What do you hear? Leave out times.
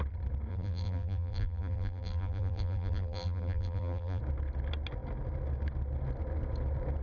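Steady wind and road rumble from a bicycle ride along a street with car traffic, picked up by a GoPro's microphone.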